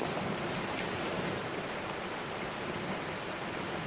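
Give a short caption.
Heavy downpour: a steady, even hiss of rain falling on rooftops.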